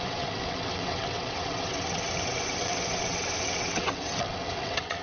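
Benchtop drill press motor running steadily while the bit drills a 1/4 inch wire hole through a plastic tail-light socket housing, with a higher cutting hiss in the middle. A few sharp clicks come near the end.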